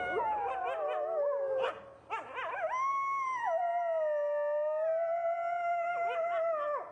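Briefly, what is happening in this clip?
Canines howling: several overlapping howls that glide up and down.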